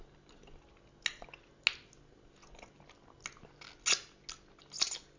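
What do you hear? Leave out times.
Close-miked chewing of a deep-fried skin-on potato wedge.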